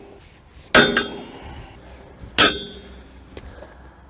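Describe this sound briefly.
Sledgehammer striking a steel drift to drive the master pin out of an excavator's steel track.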